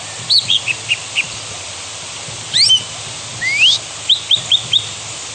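Greater green leafbird calling: a falling note, then a run of quick chirps, followed by several sharply rising whistles and a rapid string of four short notes, over a steady low hum.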